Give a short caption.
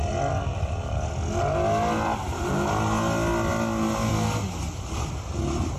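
Snorkeled ATV engine revving hard as its tyres spin and churn through deep muddy water, throwing up spray.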